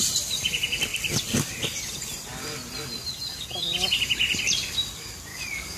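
Outdoor bird sounds: a small bird's rapid high trill, given twice, with a short low chicken call about four seconds in and a couple of soft knocks about one and a half seconds in.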